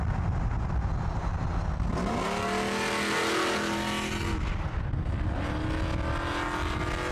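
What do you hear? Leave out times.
Vehicle engine and exhaust running loud under load.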